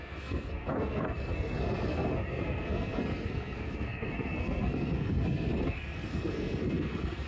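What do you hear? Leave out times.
Cessna 208 Caravan's Pratt & Whitney Canada PT6A-114A turboprop engine running as the plane rolls along the runway, a steady high whine over a rough rumble. Gusty wind buffets the microphone.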